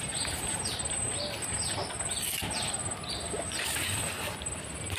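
A bird calling with short falling chirps, repeated about twice a second, over a faint steady high insect trill. Brief soft rustling noises come about four seconds in and again near the end.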